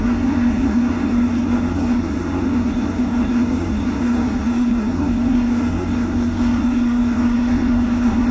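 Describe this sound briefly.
B7 Volkswagen Passat's ABS pump motor running under scan-tool activation, a steady loud electric hum, while the brakes are bled to purge air trapped in the ABS module behind a soft pedal.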